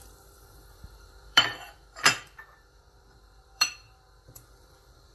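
Three sharp clinks of a bowl knocking against a steel pressure-cooker pot as grated onion is emptied into it, each with a brief metallic ring.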